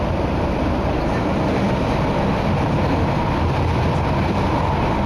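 Toei Oedo Line linear-motor subway train running through a tunnel, heard from inside the car as a steady, loud rumbling noise.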